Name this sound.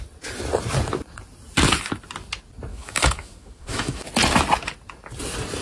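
chewing chips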